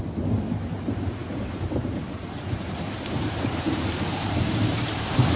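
Storm ambience: a low, rolling rumble of distant thunder with a faint hiss above it, growing louder near the end.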